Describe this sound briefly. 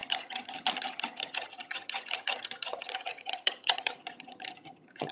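Wooden stir stick scraping and clicking rapidly against the walls of a thin plastic cup while mixing casting resin, in two bouts.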